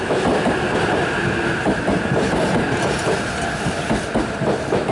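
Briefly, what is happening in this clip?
Series E353 limited express electric train pulling into the station alongside the platform, its wheels clicking in quick, dense runs over the rail joints.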